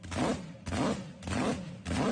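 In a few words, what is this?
boat engine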